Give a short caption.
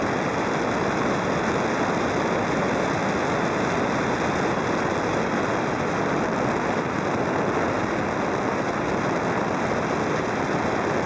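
Steady, even rush of airflow over a camera carried aloft on a model airplane in flight, a loud unbroken noise with no distinct motor whine.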